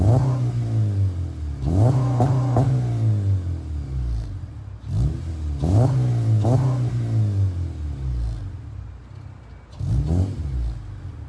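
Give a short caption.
Exhaust of a 2009 Honda Civic Si's K20Z3 four-cylinder, fitted with a Rev9 full exhaust, test pipe and Skunk2 headers. First it is revved in place in a series of short throttle blips.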